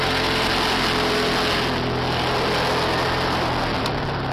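Quad (ATV) engine running at a steady speed while riding along a gravel road, with a steady rushing noise of wind and tyres over it.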